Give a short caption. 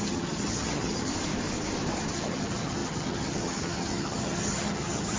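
Chalkboard duster wiping chalk writing off a green chalkboard: a steady scratchy scrubbing made of many short back-and-forth strokes.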